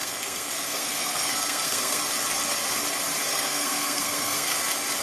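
Kitchen tap running steadily into a stainless steel sink.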